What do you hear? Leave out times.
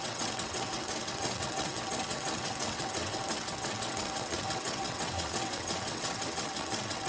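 CNY E900 computerized embroidery machine stitching a design: a fast, steady needle chatter under a constant motor whine, while the embroidery arm steps the hoop under the needle.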